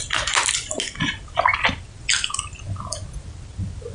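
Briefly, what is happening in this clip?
Close-miked mouth sounds of eating a soft sponge cupcake topped with whipped cream: wet chewing and lip smacks, with irregular small clicks.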